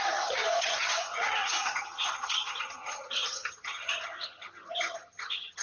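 Scattered hand claps from a congregation with faint voices underneath, thinning out over a few seconds.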